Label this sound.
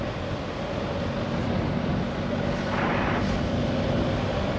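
vehicle engine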